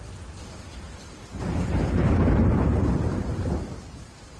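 Steady rain hiss. About one and a half seconds in, a loud low rumble of thunder swells suddenly, peaks, and fades away by about four seconds.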